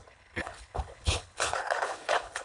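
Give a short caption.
Handling sounds.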